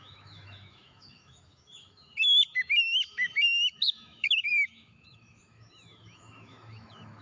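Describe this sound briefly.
Oriental magpie-robin (kacer) calling in loud, shrill whistled phrases.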